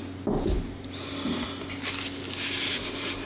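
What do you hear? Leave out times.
Close-miked sticky eating sounds of raw honeycomb being chewed and handled: scattered wet clicks and smacks.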